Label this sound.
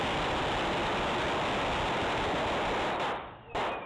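firecracker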